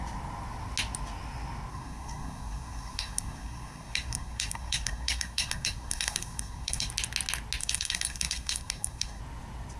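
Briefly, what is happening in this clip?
Small tactile pushbutton on a breadboard clicking under a fingertip: a few single presses.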